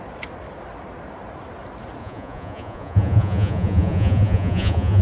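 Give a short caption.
Steady rush of a flowing river.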